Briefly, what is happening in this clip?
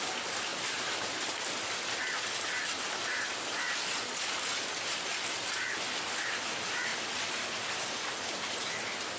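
Steady rain falling on wet ground.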